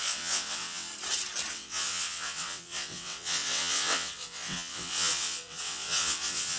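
Aluminium foil crinkling and crackling in dense, irregular bursts as gloved hands fold and press it into a closed pouch.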